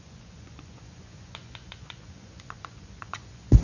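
Button presses on a handheld graphing calculator: a quick, irregular run of faint clicks as the function is keyed in, then one short louder thud near the end.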